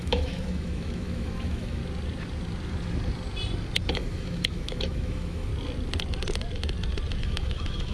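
Ride-along road noise from a moving bicycle in traffic: a steady low rumble of wind and passing vehicles, with scattered sharp clicks and rattles from about halfway through.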